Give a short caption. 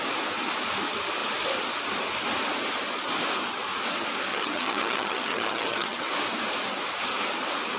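Steady, even rushing hiss of background noise.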